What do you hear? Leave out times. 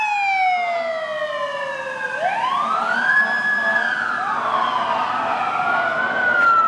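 Fire truck sirens on emergency vehicles responding with lights and sirens, two or more wailing at once, each rising and falling in pitch.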